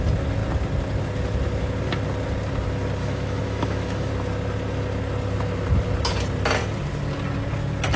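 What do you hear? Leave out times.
Kioti NX5510 compact tractor's diesel engine running steadily while it turns a three-point post-hole auger.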